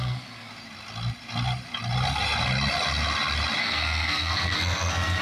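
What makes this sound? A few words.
tractor engine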